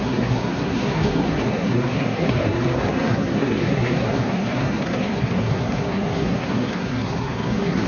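Water from a stone wall fountain trickling and splashing steadily into its basin, with a faint steady hum underneath.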